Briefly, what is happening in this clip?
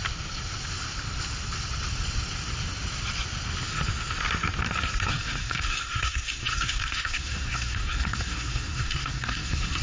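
Rossignol cross-country skis gliding fast in a groomed classic track: a steady hiss of the ski bases on snow.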